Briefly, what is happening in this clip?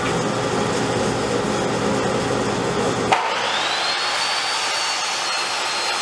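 Ryobi 10-inch sliding compound miter saw spinning up and crosscutting cedar 4x4s. The blade whine rises as the motor comes up to speed and falls as it winds down, and a steady high whine follows with several brief breaks.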